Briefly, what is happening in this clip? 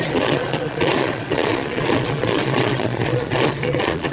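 Manual food chopper being worked.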